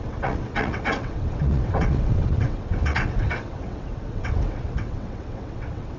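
Domestic rabbits, a doe and her kits, munching and rustling dry hay: irregular crisp crunching clicks, sparser towards the end.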